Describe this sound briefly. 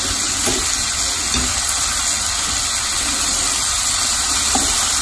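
Thinly sliced pork sizzling in a frying pan, the sizzle growing steadily louder as the meat starts to cook.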